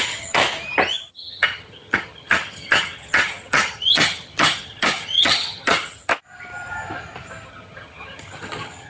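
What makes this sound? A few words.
hammer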